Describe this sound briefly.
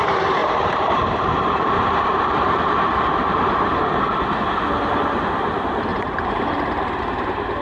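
Passenger coaches of a long train passing close at speed: a loud, steady rush of wheels on rails with some clattering.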